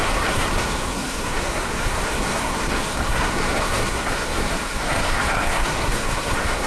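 Water rushing and splashing off the nose of a Mistral Superlight windsurf board under sail, in irregular gushes over a steady wash.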